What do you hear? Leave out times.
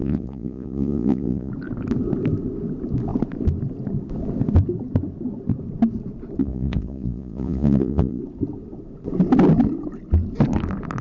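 Muffled underwater rumble of moving water picked up by a submerged camera, with sharp crackling bursts several times.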